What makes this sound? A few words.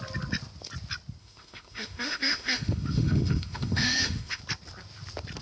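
duck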